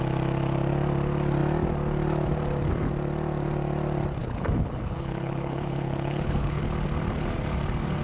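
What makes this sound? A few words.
tractor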